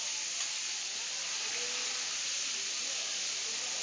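Hilsa fish pieces sizzling in hot oil on a large iron griddle: a steady, even hiss.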